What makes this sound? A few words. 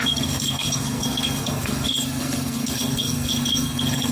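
takoyaki picks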